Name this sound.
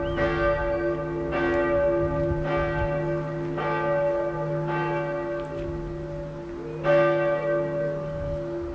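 church bell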